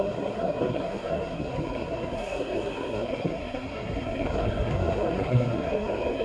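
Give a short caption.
Muffled underwater sound through an action camera's waterproof housing: a steady low rumble and gurgle of scuba divers' exhaled regulator bubbles.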